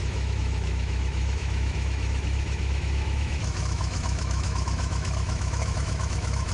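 Nysa 522 van's engine idling unrevved through its burnt-out old muffler, a loud, steady exhaust drone. About three and a half seconds in it turns brighter and harsher as it is heard right at the tailpipe.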